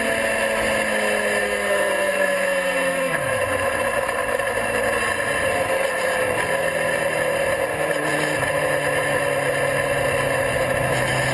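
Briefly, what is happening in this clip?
Sport motorcycle engine at speed on a racetrack lap; its note falls while slowing into corners and rises again under acceleration, several times over, with a steady rush of wind over the microphone.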